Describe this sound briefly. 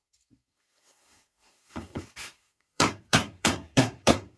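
Claw hammer driving nails into wooden planks.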